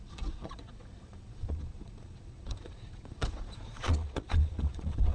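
Several knocks and low thumps on a bass boat's deck, a few scattered ones and then a quick cluster, the loudest about three and a half seconds in, as a just-caught bass is landed and handled aboard.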